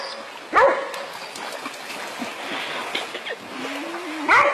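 Hunting dogs barking at a wild boar in three short, sharp barks: at the start, just under a second in, and near the end. Water splashes faintly in between.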